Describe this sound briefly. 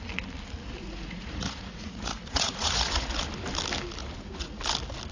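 Mountain bike ridden over a dirt woodland trail: tyres crunching over dirt and debris, with bursts of clattering and rattling from the bike as it goes over bumps, over a steady low rumble.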